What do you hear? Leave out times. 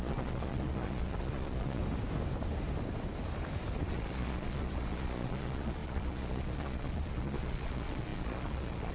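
Strong wind buffeting the microphone without letup, over the rush of sea water breaking along a tanker's hull.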